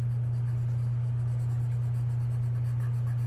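Colored pencil scratching on paper in short strokes, laying in fur. Under it runs a steady low hum, the loudest sound.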